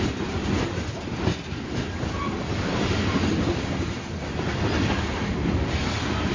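Freight train's covered hopper cars rolling past close by: a steady rumble of steel wheels on the rails, with clacks as the wheels cross the rail joints.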